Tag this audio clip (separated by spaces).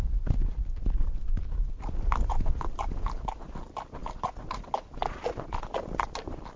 carriage clop field-recording gallop hooves horse horses